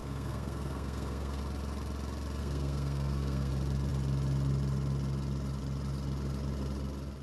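Gas-engine plate compactor running steadily as it vibrates over and compacts the paver sand bed, a steady engine hum that grows a little louder about two and a half seconds in.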